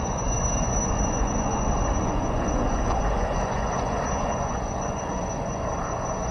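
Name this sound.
RC truck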